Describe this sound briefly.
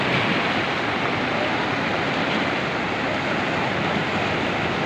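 Steady rushing of a muddy river in flood, its fast, swollen current churning after heavy rain.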